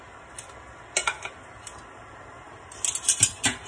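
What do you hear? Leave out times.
Metal kitchen tongs clinking against a cooking pot as food is turned: a few separate clicks.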